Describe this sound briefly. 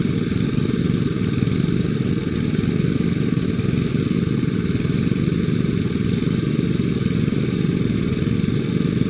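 Steady low drone of a small engine running without change.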